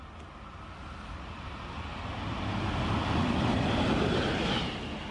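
DB Class 185 (Bombardier TRAXX) electric locomotive approaching and passing close by: wheel-on-rail rumble swells to its loudest about three and a half seconds in. A high whine from the locomotive drops in pitch as it goes by and carries on after the pass.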